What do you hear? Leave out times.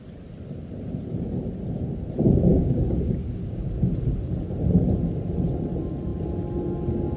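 Thunderstorm sound: a faint hiss of rain.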